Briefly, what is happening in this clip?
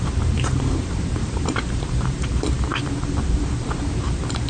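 Biting and chewing an Oreo cookie sandwich with cream filling.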